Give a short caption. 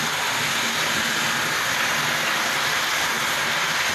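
Model train running steadily round a layout: a continuous whirring of the locomotive's motor mixed with the noise of wheels running on the track.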